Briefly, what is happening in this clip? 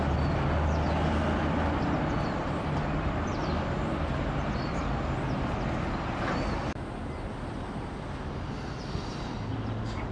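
Outdoor ambience.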